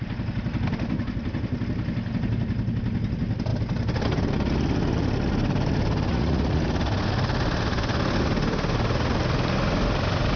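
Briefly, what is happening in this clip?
Go-kart engine running under way, heard from onboard the kart, with a steady hiss of wind and spray on the wet track.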